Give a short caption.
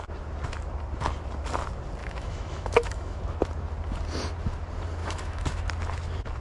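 Footsteps walking along a dirt trail littered with dry leaves and twigs, an irregular run of small crunches and snaps, over a steady low rumble.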